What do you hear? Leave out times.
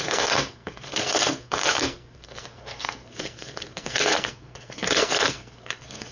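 Paper dollar bills and a clear plastic binder pocket rustling and crinkling in short bursts, about half a dozen of them, as cash is handled and slid into a budget binder envelope.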